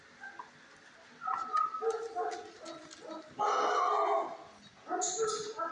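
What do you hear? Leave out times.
Dogs barking in irregular bursts in a shelter kennel.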